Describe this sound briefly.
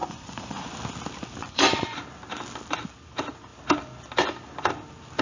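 Small metal parts and hand tools clicking and tapping as the rear brake linkage is fitted at a motorcycle's wheel by hand: irregular sharp clicks.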